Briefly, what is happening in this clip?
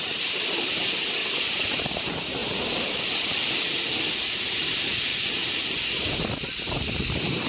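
Zipline ride.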